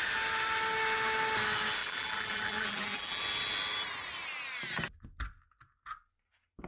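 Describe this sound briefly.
Rusty metal calendar parts clicking and knocking as they are handled and taken apart.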